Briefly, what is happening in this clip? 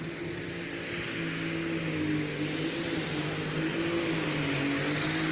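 Competition pulling tractors' engines running at high revs under load as they drag a weight-transfer sled, the pitch wavering with a steady high whine above the engine note.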